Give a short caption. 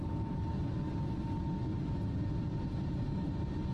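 Boeing 777's Pratt & Whitney engines spooling up to takeoff power over a loud, constant rumble.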